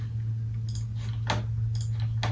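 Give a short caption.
Typing on a computer keyboard: irregular runs of key clicks with short pauses.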